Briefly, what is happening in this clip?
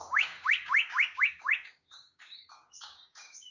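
White-rumped shama singing a varied run of short phrases: clear whistles, high chirps and rattling trills.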